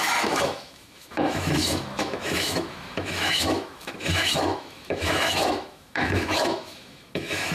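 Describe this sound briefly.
Hand smoothing plane shaving a hardwood bed leg, its blade cutting with a rasping hiss on each stroke.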